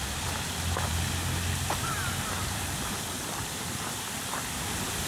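Footsteps on a dirt park path, a few soft irregular steps, over a steady outdoor hiss, with a faint low hum in the first half.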